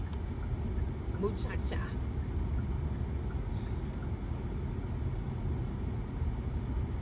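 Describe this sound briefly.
Road and engine noise inside a moving car's cabin.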